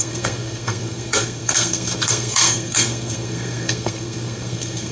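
A handful of light, sharp clicks and taps, bunched in the middle, from fingers handling small screws and pressing on the plastic screen bezel of an HP Envy dv6 laptop.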